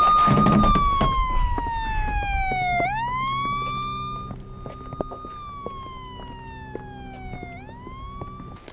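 Police siren wailing, its pitch rising, holding and slowly falling again about every five seconds, growing fainter. A few knocks and thumps are heard near the start.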